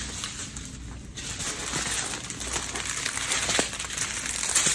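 Small plastic bags of diamond painting drills crinkling and rustling as a handful is pushed across a surface and sorted by hand, with many small crackles. The crinkling gets busier about a second in.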